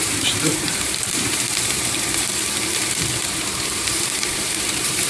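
Chicken thighs sizzling on a hot grill grate as white barbecue sauce is brushed onto them: a steady high hiss with frequent sharp crackles and pops.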